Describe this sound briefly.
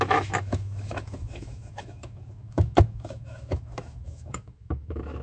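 A plastic dashboard trim pocket being pressed back into the dash, its retaining clips snapping into place: several sharp plastic clicks and knocks, with plastic rubbing and scraping between them.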